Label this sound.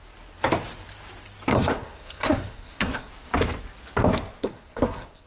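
footsteps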